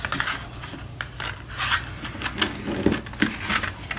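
A bone folder rubbing and scraping along the scored fold lines of heavy 110-pound cardstock to crease them crisp. It comes as a run of short, irregular scraping strokes.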